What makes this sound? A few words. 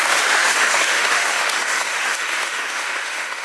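audience applause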